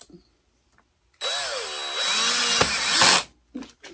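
DeWalt cordless drill boring into the top of a driftwood log for about two seconds, its motor pitch rising and then falling as the trigger is squeezed and eased off. A few light handling clicks come before it.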